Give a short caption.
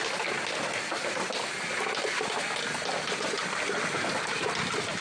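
Dogs eating dry kibble from plastic slow-feeder bowls: irregular crunching, with the pellets clicking and rattling against the plastic as the dogs nose them out.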